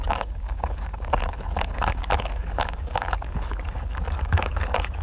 Forest Garden, UK - apple orchard
wasps and flies on the fallen apples
England, United Kingdom, 19 July 2022